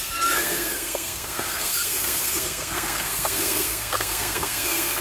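Rubber garden hose being handled at a wall-mounted Eley hose reel: a steady hiss of rubbing, with a few faint irregular clicks.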